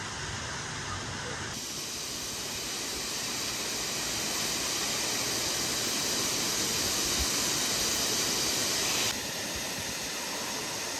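Steady rush of a waterfall and river water, changing abruptly in tone about one and a half seconds in and again near the end, with one short low thump about seven and a half seconds in.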